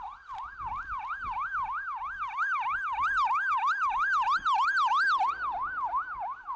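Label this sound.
siren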